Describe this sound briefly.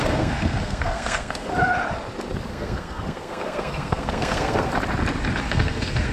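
Wind buffeting the camera's microphone while mountain bike tyres roll and rattle over a dirt and rock downhill trail.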